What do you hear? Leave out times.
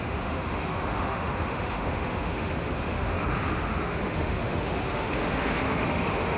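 Freight train of covered hopper cars rolling past with a steady rumble of wheels on rail.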